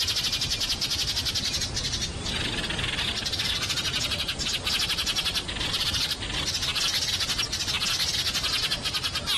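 Sparrows giving flock calls: a loud, unbroken run of rapid chirps, many a second.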